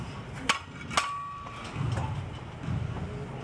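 Two sharp metallic clanks about half a second apart, the second ringing briefly, over a low rumble that swells and fades about once a second: the weight-stack plates of a gym cable machine knocking together during cable reps.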